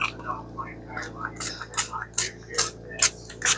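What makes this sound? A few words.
spray bottle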